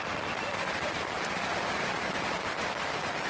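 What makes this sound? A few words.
rain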